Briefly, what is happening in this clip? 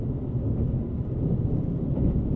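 A JR Kyushu 787 series electric limited-express train running, heard from inside the passenger car. There is a steady rumble and hum.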